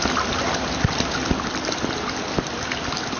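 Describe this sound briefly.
Rain falling steadily: a dense hiss with many separate drops splashing sharply on a hard surface.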